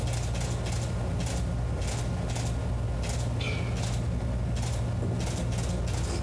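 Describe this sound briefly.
Police body-camera audio.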